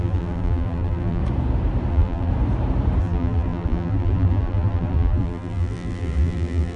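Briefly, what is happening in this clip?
Car interior road noise while cruising on a highway: a steady low rumble of tyres and engine.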